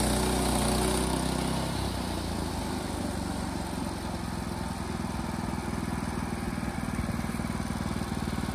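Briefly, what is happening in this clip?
Wood-Mizer LX25 portable band sawmill running steadily.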